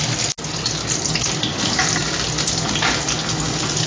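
Hot oil sizzling and crackling steadily as battered tomato slices deep-fry in a kadhai, with a couple of light clicks from the spatula against the pan. The sound drops out for an instant about half a second in.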